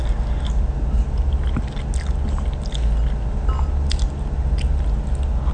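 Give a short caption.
A person chewing a mouthful of instant noodles close to the microphone: many small wet mouth clicks and smacks, over a steady low hum.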